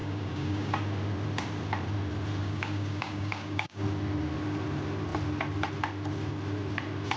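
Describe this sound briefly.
Spatula scraping and tapping against a granite-coated wok as fried rice is stir-fried, in quick irregular clicks and scrapes, over a steady low hum.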